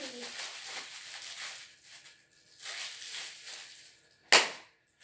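A balloon bursting with one sharp, loud bang about four and a half seconds in, after a few seconds of rustling.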